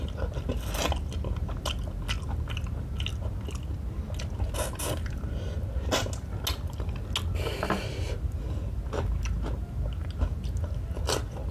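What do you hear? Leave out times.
A person chewing and biting mouthfuls of rice and smoked tuna curry eaten by hand, with scattered sharp clicks throughout.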